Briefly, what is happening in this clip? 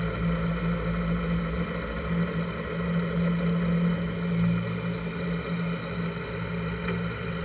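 1983 Honda GL1100 Gold Wing's flat-four engine running steadily at road speed.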